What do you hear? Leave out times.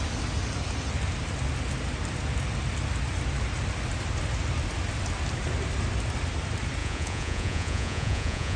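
Steady heavy rain falling on pavement and parked cars: a continuous, even hiss with a low rumble underneath.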